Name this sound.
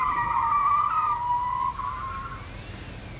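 tyre squeal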